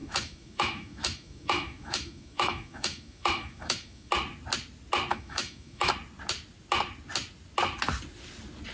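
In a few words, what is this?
relay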